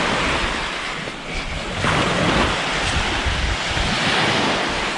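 Small waves breaking and washing onto a sandy Baltic Sea shore, with wind buffeting the microphone. The surf swells at the start and again about two seconds in.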